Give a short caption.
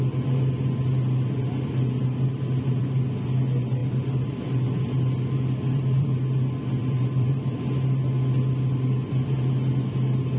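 Turboprop airliner's engine and propeller droning steadily, heard from inside the passenger cabin, with a constant high tone over the low drone.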